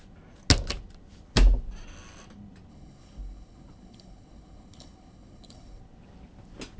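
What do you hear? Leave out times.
Trading cards and their packaging being handled on a table.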